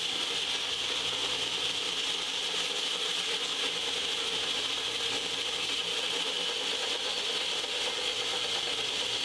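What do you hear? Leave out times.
Large heavy-duty belt sander running with a warped cast exhaust manifold pressed against its 60-grit belt: a loud, steady abrasive grind as the manifold's warped flange face is ground flat.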